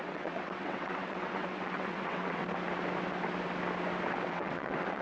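Crackling hiss of an old optical film soundtrack over a steady low hum, with scattered irregular clicks that grow louder and a few sharper ones near the end.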